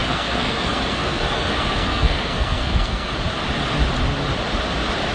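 Steady rush of fast-flowing floodwater pouring along a street and around stranded vehicles, with low bumps of wind on the microphone.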